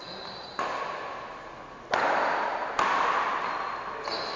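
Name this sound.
badminton racket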